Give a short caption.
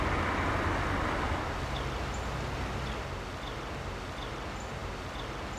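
A car's engine and tyres on the road as it drives off.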